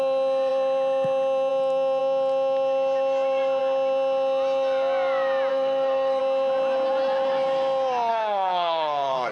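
A TV football commentator's long drawn-out "Gol" shout calling a goal, held on one pitch for about eight seconds, then falling in pitch as his breath runs out and stopping just before the end.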